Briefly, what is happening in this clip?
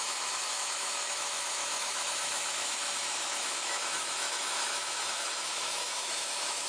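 CNC vertical milling machine cutting a metal aircraft door hinge part: the cutter running through the metal with a steady hissing machining noise that swells and eases a few times.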